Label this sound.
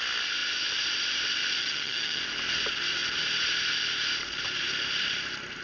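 ATV engine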